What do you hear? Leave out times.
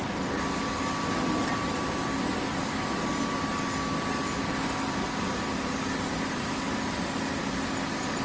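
Automatic horizontal hydraulic baler running: a steady drone from its motor and hydraulic pump, with a hum that holds a few steady tones.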